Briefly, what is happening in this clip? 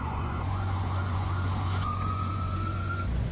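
Emergency vehicle siren.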